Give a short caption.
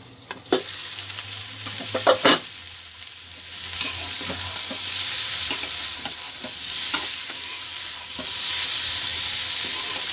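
Cauliflower and papaya sizzling in a metal karai while a metal spatula stirs and scrapes through them.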